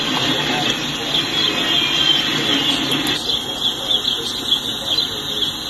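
Intermodal stack train rolling past, played through a screen's speaker, with a high wavering squeal over the rolling noise. The rolling noise cuts off suddenly a little past halfway as the stream stalls, leaving only the high squeal-like tone.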